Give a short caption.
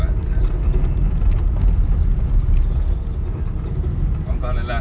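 Turbocharged BMW M50 straight-six in an E30, heard from inside the cabin: its note falls slowly as the revs come down.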